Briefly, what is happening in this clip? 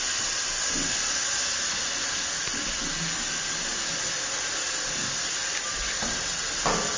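A steady, even hiss throughout.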